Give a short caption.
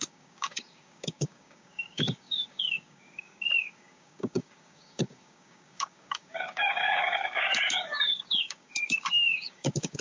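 Scattered computer keyboard and mouse clicks, with a bird calling in the background: a few high chirps, and two longer calls.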